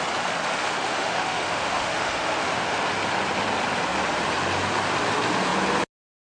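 Fountain jets splashing into a shallow pool, a steady hiss of falling water, with a faint low hum of street traffic underneath. The sound cuts off abruptly about five and a half seconds in.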